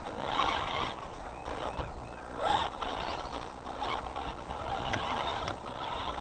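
Brushed electric motor and gearbox of a 1/10-scale 4WD RC truck whirring in short throttle bursts as it crawls over rough grass, loudest about half a second in and again about two and a half seconds in.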